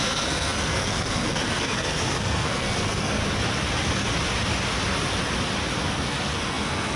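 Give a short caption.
Heavy rain falling on a busy road, with traffic driving through the wet: a steady hiss of rain and tyres on water.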